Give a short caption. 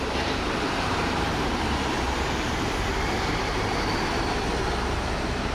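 Japanese fire engines on an emergency run, their sirens wailing in slow rising and falling sweeps over heavy truck engine and traffic noise.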